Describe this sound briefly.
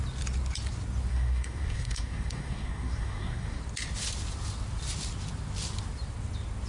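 Pruning shears (secateurs) snipping dry twigs: a scattering of short, sharp clicks and snaps.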